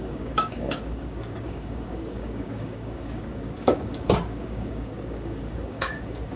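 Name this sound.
dishes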